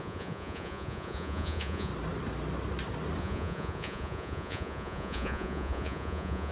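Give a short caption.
Metal spatulas clinking and tapping on a large iron tawa griddle as mutton liver is stir-fried, a dozen or so irregular sharp clinks.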